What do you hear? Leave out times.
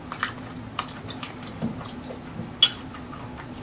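Close-miked mouth chewing a bite of Flamin' Hot Cheetos–crusted turkey leg with cheese sauce: irregular wet smacks and clicks.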